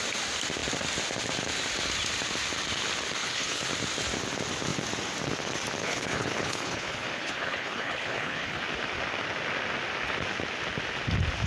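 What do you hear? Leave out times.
Heavy rain falling steadily on foliage and a wet dirt path, with many individual drops tapping close by.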